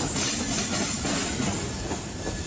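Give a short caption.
Freight train of autorack cars rolling past, with a steady rumble and wheel clatter.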